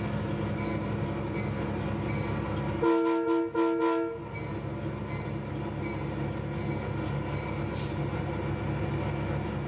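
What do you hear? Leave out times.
Diesel locomotive's chime horn sounding a short blast.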